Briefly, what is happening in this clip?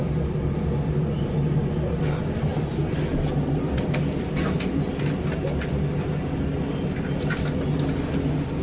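Bathroom exhaust fan humming steadily.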